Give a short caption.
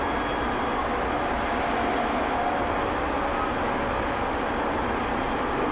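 Interior running noise of a JR 209 series (2100 subseries) electric commuter train at speed, recorded inside motor car MoHa 209-2171 with MT73 traction motors. It is a steady rumble of wheels on rail with faint thin tones above it.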